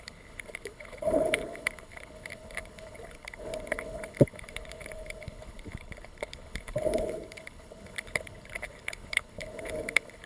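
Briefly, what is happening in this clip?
Muffled underwater noise through a camera's waterproof housing: a faint crackle of small clicks throughout.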